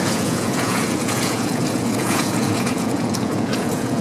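Chicken tikka masala sauce simmering in a stainless steel frying pan, a steady bubbling hiss, as cream is poured in and stirred with a spatula.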